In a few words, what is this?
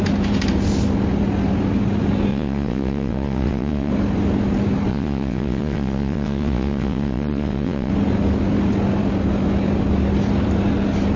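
ambient hum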